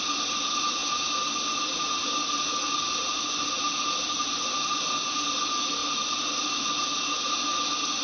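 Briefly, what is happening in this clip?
Model steam plant fired by a Castle steam boiler, standing in steam: a steady hiss with a few faint constant tones running through it.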